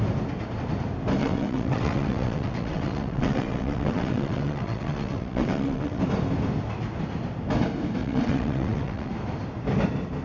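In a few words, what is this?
freight train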